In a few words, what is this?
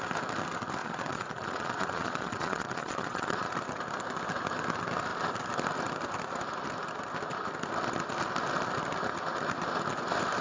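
firework fountain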